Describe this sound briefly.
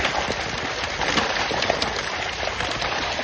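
A dense mass of fish thrashing in shallow water inside a tightened harvest net. It makes a continuous splashing, with many small slaps and splashes.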